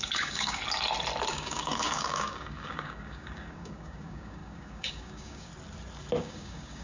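Liquid running in a kitchen for about two and a half seconds, followed later by a faint click and a single sharp knock.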